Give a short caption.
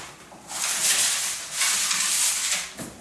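A metal baking tray sliding and scraping over a steel worktable.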